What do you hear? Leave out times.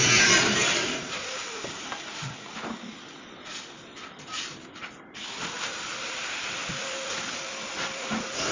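Hand tiling work: rubbing and scraping against ceramic wall tiles as a tile is pressed and worked into place, in uneven strokes.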